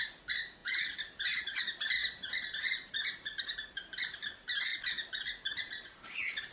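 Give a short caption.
Cockatiels chirping and whistling in quick, dense runs of calls.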